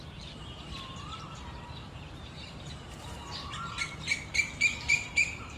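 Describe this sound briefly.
Birds chirping and calling over a steady outdoor background.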